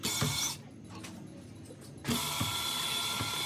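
A couple of short metallic clatters, then about halfway through a cylinder honing machine starts up and runs steadily in a bore of a Fiat tractor's three-cylinder engine block, a grinding machine noise with a high whine.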